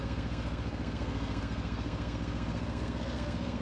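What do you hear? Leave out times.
Pasquali 425 compact tractor's two-cylinder engine running steadily.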